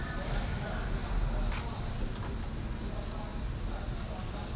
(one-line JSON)
{"title": "湖西村, Huxi Township - In the street", "date": "2014-10-21 12:46:00", "description": "In the street, Traffic Sound, next to the convenience store", "latitude": "23.58", "longitude": "119.66", "altitude": "8", "timezone": "Asia/Taipei"}